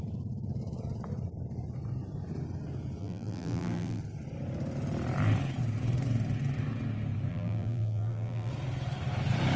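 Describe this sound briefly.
Dirt bikes riding a motocross track.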